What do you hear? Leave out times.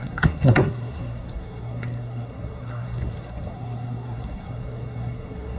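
Wooden spoon scraping and knocking in a pot and clinking on a ceramic bowl as braised mackerel and kimchi is served out, a few scattered knocks over a steady low hum.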